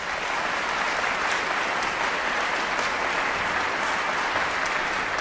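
Concert audience applauding, a steady even clapping of many hands.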